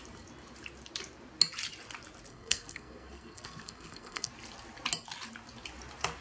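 Fish pieces being turned in a wet chermoula marinade in a glass bowl: soft wet squelching, with a few sharp clicks of the utensil against the glass.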